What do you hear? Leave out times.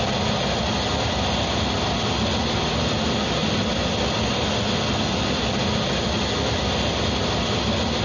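PA loudspeakers playing a steady, even, full-range noise test signal that does not change, the measurement signal used for a Smaart Live loudspeaker measurement.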